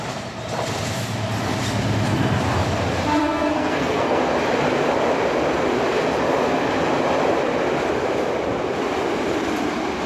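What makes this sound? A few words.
train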